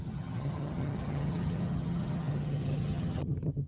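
Wind buffeting the microphone, a loud low rumble that cuts off abruptly near the end.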